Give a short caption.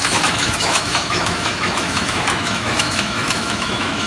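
DP-AW-1200E chicken-cage mesh welding machine running automatically, with a rapid run of knocks and clatter over steady machine noise.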